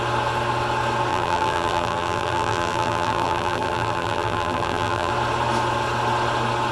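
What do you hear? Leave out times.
Small pen-turning lathe running steadily with a constant hum, while a hand-held chisel cuts a spinning acrylic pen blank on a pen mandrel.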